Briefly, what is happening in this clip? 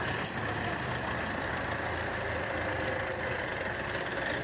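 Belarus MTZ tractor's diesel engine running steadily under heavy load, hauling an overloaded sugarcane trolley hard enough to lift the tractor's front wheels.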